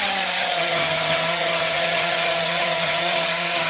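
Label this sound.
chainsaw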